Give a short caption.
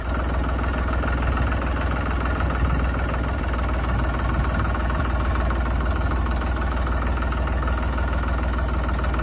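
Tractor engine running steadily.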